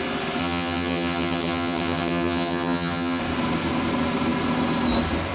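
Power drill running steadily at constant speed with a high whine, drilling through the side of a plastic kayak hull for a 5 mm rivet.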